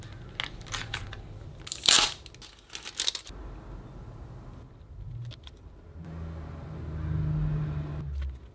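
Photocards and their packaging being handled: scattered clicks and rustles, with a loud crinkle about two seconds in. A low rumble swells in the second half and stops suddenly near the end.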